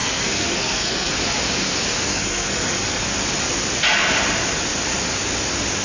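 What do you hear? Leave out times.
C90 450 kJ fully hydraulic die-forging hammer striking hot steel on the die.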